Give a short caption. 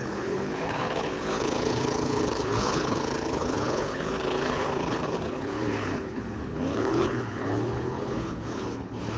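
Truck engine revving hard during a burnout, its pitch rising and falling again and again as the tyres spin and smoke.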